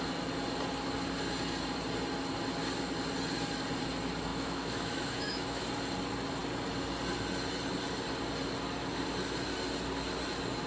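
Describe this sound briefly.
Surgical smoke-evacuator vacuum running: a steady motor whir with a constant low hum.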